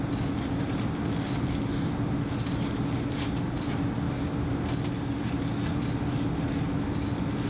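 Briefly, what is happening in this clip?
Steady low hum over a constant rushing background noise, with no speech.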